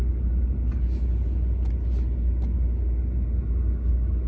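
A steady low rumble, with a few faint light ticks scattered through it.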